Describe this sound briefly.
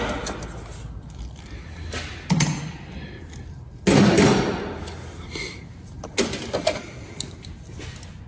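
A hand wire stripper-crimper tool clicking and snapping as it is worked on thin wire leads, with handling noise from the wires and connector: a handful of separate sharp clicks.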